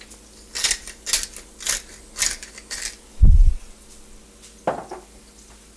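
Hand-held spice grinder being twisted to grind lemon pepper: five short crunching grinds, about two a second, followed by one heavy low thump.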